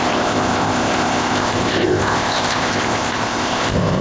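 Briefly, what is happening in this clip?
Northern elephant seals calling from a packed beach over steady surf noise.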